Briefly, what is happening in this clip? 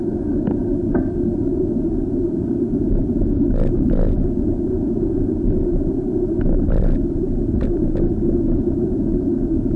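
Steady low rumble of wind and road noise on a riding bicycle's camera microphone, muffled with little treble, broken by a few sharp knocks from bumps in the road.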